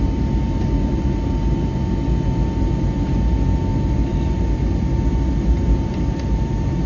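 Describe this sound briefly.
Airbus A320's jet engines heard from inside the cabin during the climb after take-off: a loud, steady rumble with a thin, even tone held above it.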